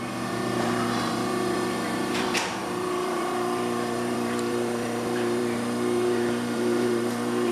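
Cramalot 72CONT BD baler's 220-volt electric motor running with a steady machine hum, swelling and easing slightly. A single sharp clank sounds about two seconds in.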